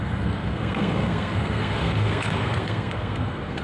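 A steady low mechanical hum, with a few light clicks of a steel screwdriver against a motorcycle carburettor body being taken apart, the sharpest about two and a half seconds in.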